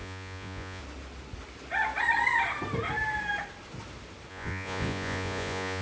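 A rooster crowing once, starting about one and a half seconds in and lasting almost two seconds.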